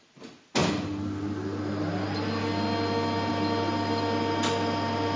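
Brother HS300 wire EDM machine switching on about half a second in, then running with a steady electrical hum and several steady tones, one rising whine levelling off as a motor comes up to speed. A single sharp click near the end.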